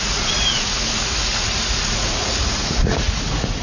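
Diced potatoes and onions sizzling steadily in bacon grease on a Blackstone flat-top griddle. A short chirp comes about half a second in and again near the end, and a couple of light knocks come about three seconds in.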